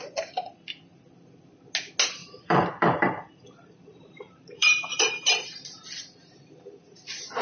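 A plastic honey jar being opened: a few short clicks and knocks of its screw lid about two and a half seconds in, then three sharp ringing metal clinks about four and a half seconds in, and a brief rustle near the end.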